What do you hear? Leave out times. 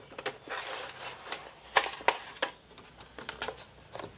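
Plastic shrink wrap crinkling and cardboard packaging being handled as a boxed pair of earphones is unwrapped and opened, with several sharp crackles and clicks between stretches of rustling.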